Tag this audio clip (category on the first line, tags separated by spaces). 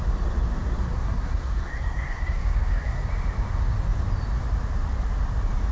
Soundscapes > Nature
alice-holt-forest field-recording natural-soundscape nature phenological-recording soundscape